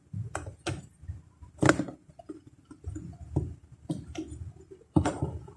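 Irregular sharp clicks and taps with soft handling noise between them, from slime-making supplies such as a glue bottle and containers being handled; the sharpest click comes about one and a half seconds in.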